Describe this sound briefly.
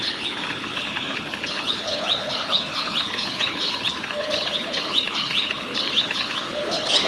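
Male Palestine sunbird giving its warning call: a rapid string of short, sharp, high calls repeated without a break.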